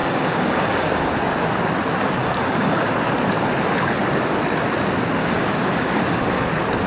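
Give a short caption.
Steady rush of a small rocky mountain stream flowing over stones.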